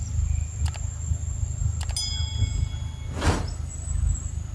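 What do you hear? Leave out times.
Forest ambience.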